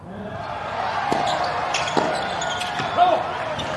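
Tennis ball struck by rackets during a doubles rally: a few sharp hits roughly a second apart. Voices from the court and crowd run underneath.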